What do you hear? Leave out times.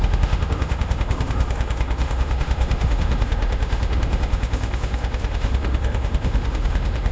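Fast, steady engine-like chugging with a heavy low rumble, like a tractor engine running, continuing unbroken while the homemade toy tractor tows the two others.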